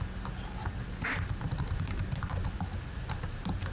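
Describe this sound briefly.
Computer keyboard being typed on slowly: irregular single keystrokes and short runs of key clicks as a web address is entered.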